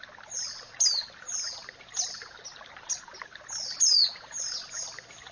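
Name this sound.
white-eye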